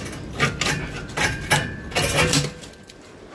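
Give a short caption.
Irregular rubbing and scraping handling noises from someone working under a car.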